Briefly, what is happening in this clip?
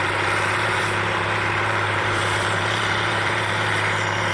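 Farm tractor's diesel engine running hard under heavy load as it pulls a weight-transfer sled.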